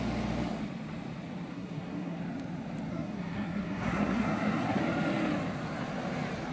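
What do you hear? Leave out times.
Diesel engine of a JCB backhoe loader working under load.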